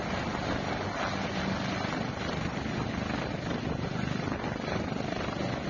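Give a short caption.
Helicopter descending and touching down, its rotor and turbine noise loud and steady, with a steady high whine above it.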